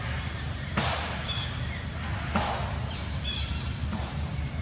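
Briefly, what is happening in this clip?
A few short, high-pitched animal calls, two of them harsh and noisy, over a steady low rumble.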